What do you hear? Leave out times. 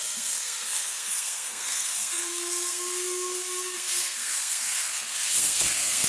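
A train at the railway: a steady loud hiss.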